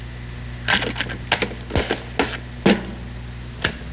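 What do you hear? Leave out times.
A portable cassette tape recorder being handled on a desk: a series of irregular sharp clicks and clunks over a low steady hum.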